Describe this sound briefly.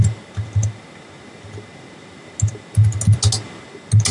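Typing on a computer keyboard.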